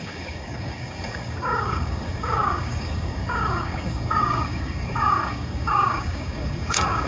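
An animal calling over and over, about eight short falling calls roughly a second apart, with a low steady rumble underneath. A single sharp click comes near the end.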